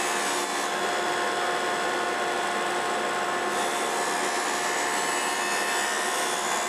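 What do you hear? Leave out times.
A woodworking power tool running and cutting wood, loud and steady with a constant whine.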